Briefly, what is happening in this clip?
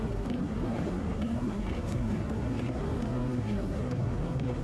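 Steady engine and road noise heard from inside a vehicle's cabin while driving on a snow-covered highway: a continuous low drone.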